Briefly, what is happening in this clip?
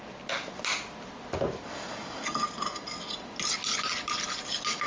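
Metal fork whisking a foamy tempera-paint and dish-soap mixture in a ceramic bowl: rapid clinking and scraping against the bowl. A few separate knocks come first.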